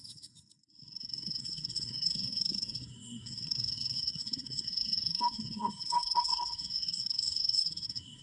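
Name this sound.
insects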